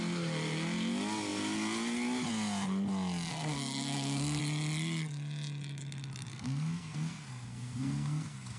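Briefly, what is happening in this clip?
Rally car engines driven hard, one car after another, the pitch climbing and dropping again and again with gear changes and lifts off the throttle.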